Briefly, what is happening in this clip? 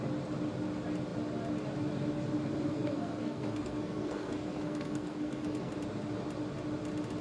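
SOR NB 12 City bus engine running steadily as the bus drives slowly, heard from inside the driver's cab: a constant hum over road and drivetrain noise.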